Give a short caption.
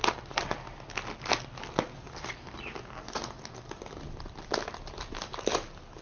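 Brown paper courier mailer being torn open and handled: an uneven run of paper crinkles and crackles, with a handful of sharper crackles scattered through.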